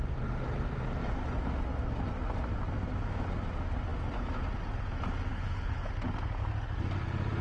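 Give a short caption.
BMW F850GS Adventure's parallel-twin engine running at speed on a dirt road, over a steady hiss of wind and tyre noise. The engine pitch rises and falls with the throttle.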